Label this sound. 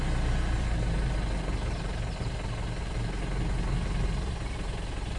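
jeep engine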